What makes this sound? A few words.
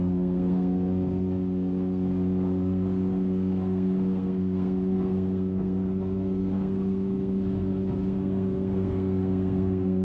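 motorboat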